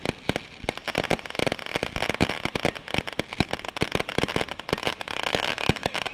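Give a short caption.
Fireworks display.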